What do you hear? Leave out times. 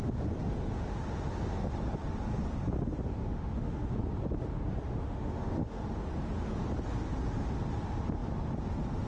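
A car driving at a steady pace, with continuous low rushing wind and road noise on the microphone and a faint steady tone running through it.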